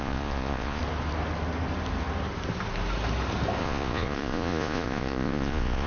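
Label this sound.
bulldozer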